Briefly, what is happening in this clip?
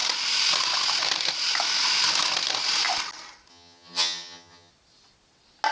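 Electric food processor running, its slicing disc cutting potatoes into thin slices: a steady whir with many small clicks and crunches as the potatoes are pushed through.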